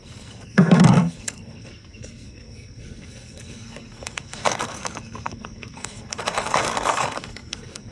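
Paper napkin rustling and crinkling as it is unfolded and handled, in two stretches in the second half. A brief loud noise comes about half a second in.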